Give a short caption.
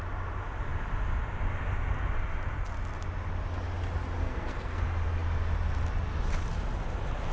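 Jet engines running at an airfield: a steady low rumble with a hiss over it.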